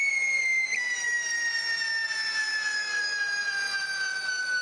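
Whistling firework wheel spinning and throwing sparks: one continuous shrill whistle that slowly falls in pitch as the whistle composition burns down.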